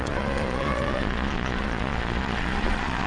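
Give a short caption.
Wind buffeting the action camera's microphone, with tyre rumble over brick paving, while riding an electric scooter at about 15 km/h. The noise is steady and loud.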